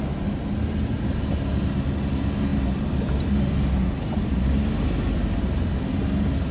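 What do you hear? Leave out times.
Slow road traffic: a steady low rumble of car and bus engines crawling through a waterlogged road.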